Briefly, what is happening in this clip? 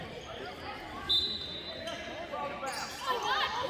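Basketball dribbled on a hardwood gym floor during play, with voices of players and spectators echoing in the large hall.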